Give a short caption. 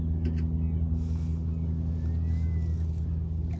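A steady low motor hum, with a few faint high chirps gliding up and down now and then.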